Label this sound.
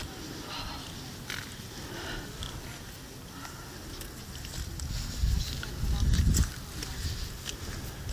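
wind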